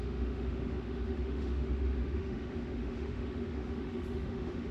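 Steady mechanical hum: a low rumble under a constant droning tone, unchanging throughout.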